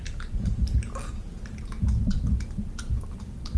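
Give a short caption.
Wet mouth sounds very close to a microphone: tongue and lips licking and smacking, with many small sharp clicks over continual low, soft thumps.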